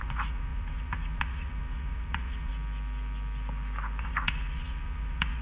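Steady low electrical hum, with scattered light taps and scratches of writing; the sharpest tap comes about four seconds in.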